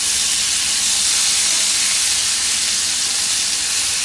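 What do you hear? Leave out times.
Food sizzling in a cast-iron skillet.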